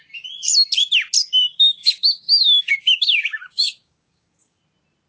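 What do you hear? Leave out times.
Oriental magpie-robin (kacer) singing.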